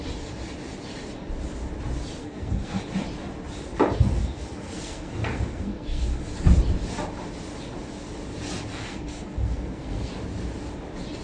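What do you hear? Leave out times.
Cloth rubbing over wooden cabinet panels, with scattered knocks and thumps of the wooden doors and frame.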